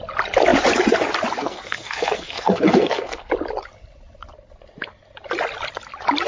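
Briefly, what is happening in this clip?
Shallow muddy pond water splashing and sloshing as a large carp is grabbed by hand, in three bouts with short pauses between, the first the longest.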